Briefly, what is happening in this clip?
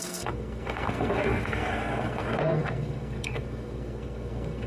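Pork belly sizzling on the wire rack of an air-fryer oven as it is basted, with the oven's fan humming steadily, heard in several short takes.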